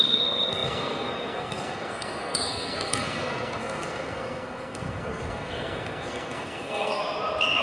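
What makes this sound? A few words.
referee whistle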